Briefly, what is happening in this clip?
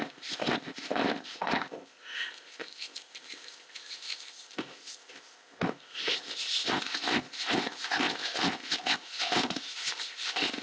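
Sliced zucchini and yellow squash tipped into a bowl and tossed, the pieces rustling and knocking against the bowl in quick repeated shakes.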